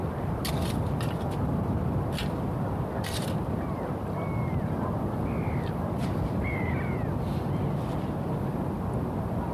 R. da Praia, Vila Nova de Gaia, Portugal - Apanha de bivalves na Foz do Douro
Apanha de bivalves na Foz do Douro Mapa Sonoro do Rio Douro Digging for bivalves in Douros estuary. Douro River Sound Map